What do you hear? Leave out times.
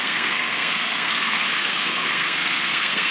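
Steady high-pitched outdoor background hiss.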